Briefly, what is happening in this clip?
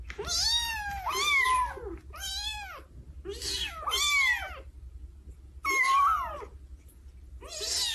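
Young kittens meowing over and over.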